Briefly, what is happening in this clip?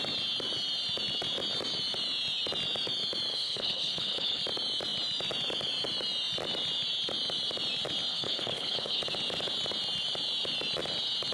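Fireworks finale barrage: continuous bangs and crackling under many overlapping shrill whistles, each falling in pitch.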